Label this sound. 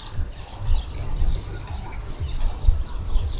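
wind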